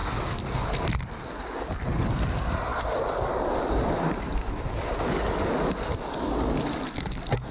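A skier's fall and slide down a steep snow slope, heard from a body-worn camera: a loud, rumbling hiss of body, skis and poles scraping over hard snow, with snow spraying against the microphone. A few sharp knocks stand out, two about half a second in and one near the end.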